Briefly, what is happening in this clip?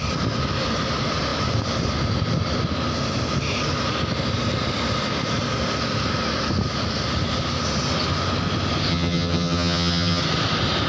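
Steady road noise of moving traffic, heard riding close behind and beside a Mercedes-Benz intercity coach: engine drone and wind rush with a steady high hum.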